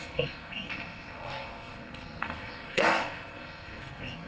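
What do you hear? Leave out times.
A hammer striking steel rail fastening clips on a railway track, about eight sharp clanks at irregular intervals, each with a short metallic ring. The clips are being driven in to lock the rail to the sleepers.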